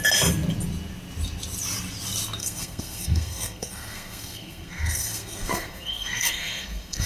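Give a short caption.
Crumbled jaggery being tipped from a steel bowl into a stainless-steel pan and pushed in by hand.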